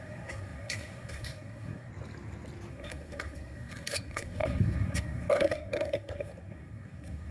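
A plastic bag of dry cat food being handled, giving a scatter of crinkles and clicks. The cluster thickens from about three and a half seconds in, and the loudest crackle comes about five seconds in.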